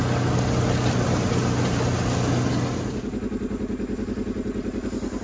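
Side-by-side UTV engine running: a steady, higher hum for about three seconds, then dropping back to a slower, evenly pulsing beat as the throttle eases off.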